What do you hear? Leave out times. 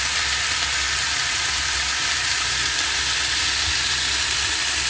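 Bacon sizzling as it fries in a pan.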